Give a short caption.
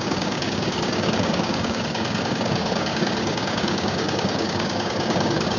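Computerized multi-needle embroidery machine stitching at speed: a fast, even rattle of needle strokes that runs steadily.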